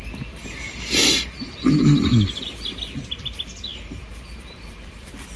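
A man's short wordless vocal sound, falling in pitch, just after a brief breathy rush of air about a second in. Faint high bird chirps follow in quick succession, over a low steady rumble.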